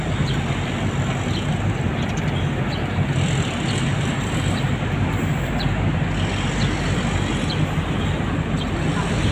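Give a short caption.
Steady outdoor ambience: wind noise on the microphone over a low, steady engine hum from distant traffic.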